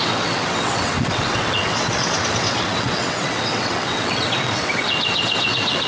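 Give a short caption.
Small birds chirping and trilling in short scattered phrases over a steady outdoor hiss.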